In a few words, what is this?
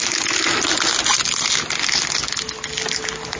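snack wrapper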